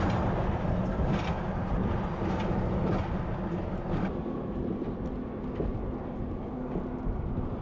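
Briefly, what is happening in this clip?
Wind rushing over the microphone and road noise while riding a bicycle along a highway, with cars and trucks passing and a steady engine hum at times. The sound changes abruptly a few times.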